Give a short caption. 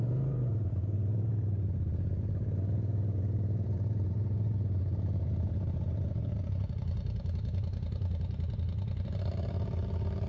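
Side-by-side UTV engine running at low revs while crawling over rocks.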